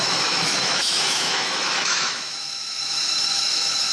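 CNC milling machine running: a steady high whine with a loud hiss and a few clicks over it. The hiss cuts off about two seconds in, leaving the whine.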